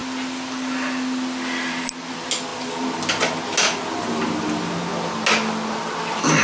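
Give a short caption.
Scattered light clicks and knocks of metal parts being handled as a chainsaw bar and chain are fitted onto an angle-grinder conversion bracket.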